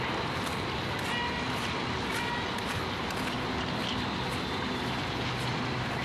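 Steady rumble of distant city traffic, with a few faint high chirps a little over half a second in and a short sharp click near the end.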